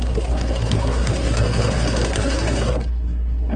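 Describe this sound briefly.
Computerized embroidery machine stitching, its needle ticking steadily as it sews down a fabric strip in the hoop.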